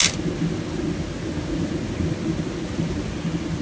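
A single short, sharp click a moment after the start, then faint, steady room tone.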